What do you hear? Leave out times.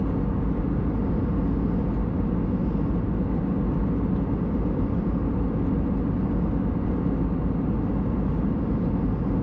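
Steady cabin noise of an Airbus A320neo at cruise: the deep, even rumble of airflow and its CFM LEAP-1A engines, heard from a window seat over the wing, with a few faint clicks.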